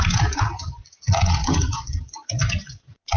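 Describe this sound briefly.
Typing on a computer keyboard: runs of quick key clicks in several bursts, with short pauses between them.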